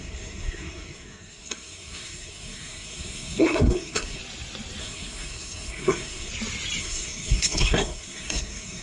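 Hot oil sizzling in a metal kadai as fried potato pieces are lifted out, with a metal spatula knocking and scraping against the pan and a steel plate a few times, loudest about 3.5 and 7.5 seconds in.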